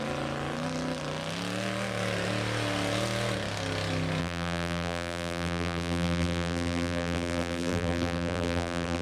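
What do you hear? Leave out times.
Lifted Ford pickup mud truck's engine revving hard through a mud slalom.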